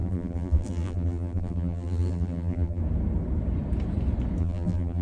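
Steady low rumble inside a parked car's cabin, with a few faint mouth clicks from chewing a burger.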